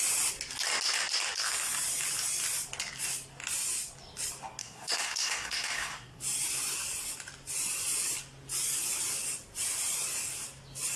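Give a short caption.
Aerosol spray can hissing in many short bursts, with a few longer, louder sprays among them.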